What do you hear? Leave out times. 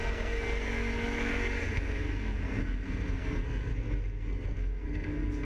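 Volvo 850 race car's engine heard from inside its stripped cabin, pulling up through the revs with the pitch climbing and dropping sharply at several upshifts, over constant road and wind noise.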